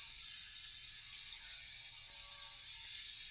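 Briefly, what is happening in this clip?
CNC milling machine's end mill cutting a pocket in a steel block on a high-speed toolpath.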